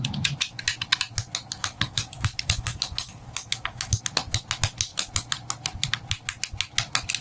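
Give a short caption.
Plastic building bricks being handled and snapped together.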